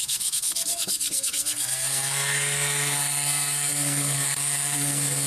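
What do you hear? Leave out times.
Electric detail sander taking rust off a steel hatchet head.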